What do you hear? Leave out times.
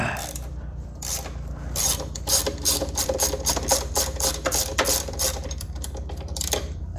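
Ratchet wrench clicking in a quick, even run as a suspension bolt is turned loose.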